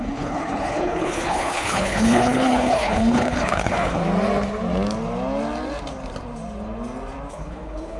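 Drift car's engine revving up and down about once a second as it slides sideways, with tyres squealing.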